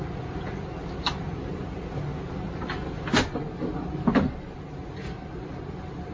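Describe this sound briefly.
Scattered knocks and clicks of items and laundry being handled at a tumble dryer, about eight in all.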